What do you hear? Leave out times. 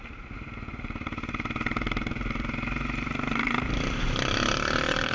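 KTM supermoto's single-cylinder four-stroke engine pulling through the gears and easing off for the bends, its pitch climbing and falling, with wind noise on the microphone.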